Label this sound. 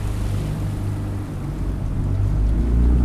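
outboard motor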